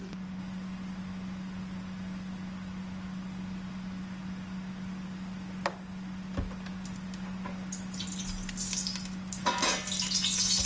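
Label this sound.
frying oil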